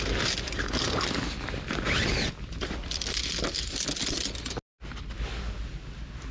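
Rustling and crinkling of a fabric stuff sack as tent poles are drawn out of it, with light clicks and clatter of the pole sections knocking together. After an abrupt cut about four and a half seconds in, quieter handling noise follows.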